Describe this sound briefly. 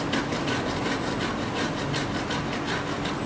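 Thin metal multitool blade scraping along a wooden stick in many quick, repeated strokes, shaving the wood down.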